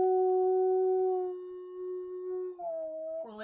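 A man imitating a wolf howl with his voice: one long howl held on a steady pitch, then a few shorter calls that break higher near the end.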